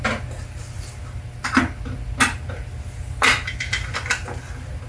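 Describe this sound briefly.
Scattered light clicks and taps of a screwdriver and fingers on a clear plastic distributor cap as its hold-down screws are tightened.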